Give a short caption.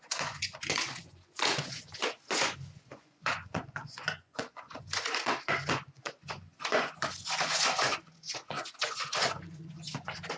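Trading-card pack wrappers of 2018-19 Upper Deck SP Authentic hockey being torn open and crinkled, with cards handled, in irregular bursts of rustling.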